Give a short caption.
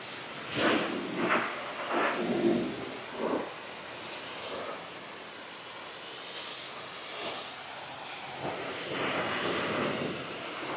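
Pressure-washer wand at a self-serve car wash spraying water, the noise rising and falling in uneven surges.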